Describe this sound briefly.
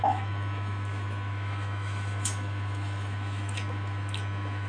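Steady low electrical hum with a couple of faint mouth noises from the eater.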